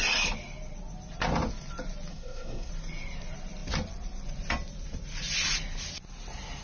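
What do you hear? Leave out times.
A radish paratha frying in mustard oil on a tawa, the oil sizzling steadily, with a metal spatula scraping and knocking against the pan several times as it presses and turns the paratha.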